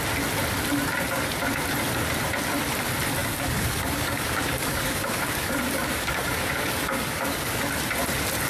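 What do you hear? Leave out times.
Heavy rain pouring down, a steady hiss dotted with sharp taps of drops hitting surfaces.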